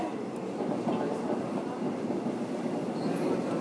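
Steady rolling rumble of a Seoul Metro 4000-series subway train heard from inside the car as it runs through a tunnel, with one sharp click near the end.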